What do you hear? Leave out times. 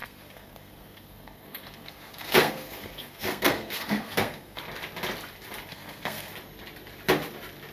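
Bamboo steamer lid and tiers being handled with scattered light knocks and clatters, and a sheet of cooking paper in the basket crinkling as it is crumpled and pushed around.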